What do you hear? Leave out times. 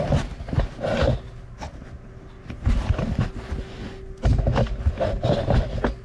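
Irregular clusters of knocks, thuds and scuffs from handling and footsteps on a concrete shop floor, with a faint steady hum underneath.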